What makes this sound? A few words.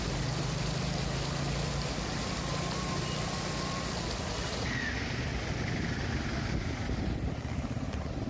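floodwater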